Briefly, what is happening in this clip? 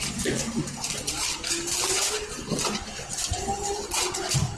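Thin Bible pages rustling and flicking as they are turned in a search for a passage: a run of short, crisp papery flicks at an uneven pace.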